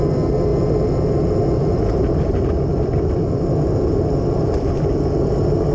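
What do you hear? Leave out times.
A vehicle under way at a steady pace: a loud, even rumble with the engine's note holding nearly constant and drifting slowly in pitch.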